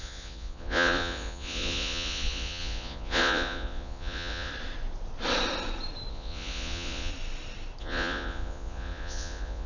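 A man breathing hard through his open mouth, one loud breath about every two seconds.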